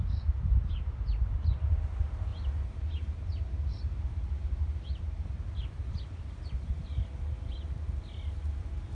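Small birds chirping, short high chirps about one or two a second that stop near the end, over a steady low rumble.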